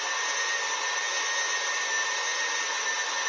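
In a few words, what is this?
stand mixer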